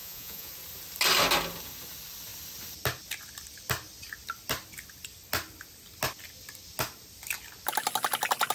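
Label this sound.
griddle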